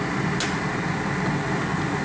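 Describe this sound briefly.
Steady mechanical hum under the hood of a 2007 Honda Element with the ignition on, its radiator fan cut off by the pulled relay.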